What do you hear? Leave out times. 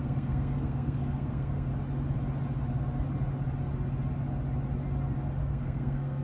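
An engine idling: a steady low hum that holds one unchanging pitch.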